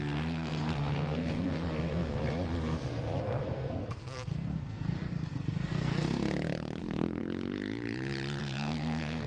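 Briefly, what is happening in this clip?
Several motocross bikes racing past, their single-cylinder engines revving up and down with each throttle change, overlapping and rising and falling in pitch throughout.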